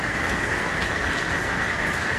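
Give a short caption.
Steady even hiss with a few faint light ticks.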